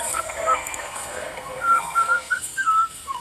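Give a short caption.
A string of short whistled notes, each bending up or down, in a wandering, tune-like line, with a few sharp cracks among them.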